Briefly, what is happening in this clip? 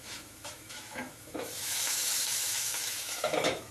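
Chicken wings sizzling in a frying pan while a utensil scrapes and turns them with light clicks.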